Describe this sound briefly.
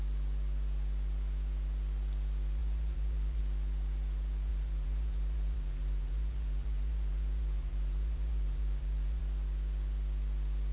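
Steady low electrical mains hum, a constant buzz with a strong low tone and a ladder of fainter overtones above it.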